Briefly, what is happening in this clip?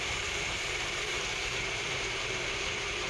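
Angle grinder cutting through metal, a loud steady grinding hiss.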